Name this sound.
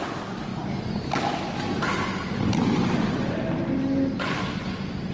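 badminton racket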